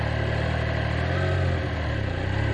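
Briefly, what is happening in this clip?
Triumph Trident three-cylinder motorcycle engine idling steadily.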